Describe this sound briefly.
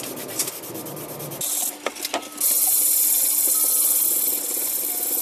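Aerosol can of filler primer spraying.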